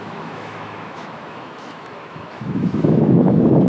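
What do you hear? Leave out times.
Buffeting rumble on the phone's microphone.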